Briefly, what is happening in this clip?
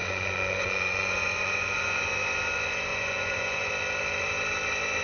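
Onboard sound of a Suzuki GSX-R750's inline-four racing engine with wind rush on the microphone.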